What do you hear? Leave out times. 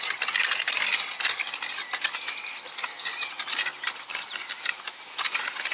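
Weeding tool scraping and scratching through dry, stony soil in a quick run of gritty scrapes.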